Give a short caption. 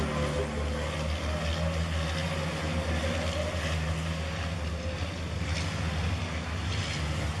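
Diesel race trucks running at racing speed on a circuit: a steady, loud low engine drone from a pack of trucks going past.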